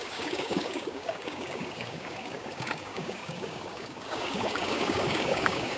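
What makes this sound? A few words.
waves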